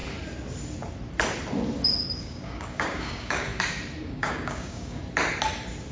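Table tennis rally: a ping-pong ball clicking off paddles and a Stiga table in an irregular run of sharp hits, the first just under one and a half seconds in.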